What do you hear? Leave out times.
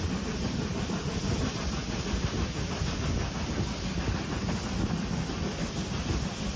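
A steam train running, heard from a carriage behind the GWR Manor-class 4-6-0 Odney Manor: wheels clattering along the rails, with the locomotive's steam exhaust.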